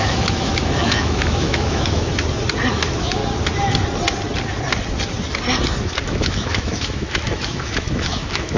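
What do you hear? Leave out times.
Running footsteps, a regular beat of footfalls, under a heavy rumble of wind and handling noise on a phone microphone carried by a runner. Voices are heard now and then.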